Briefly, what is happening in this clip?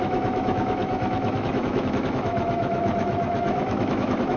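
Pfaff Creative computerized embroidery machine stitching steadily at speed, a fast needle clatter over a motor whine that steps up and down in pitch as it changes speed.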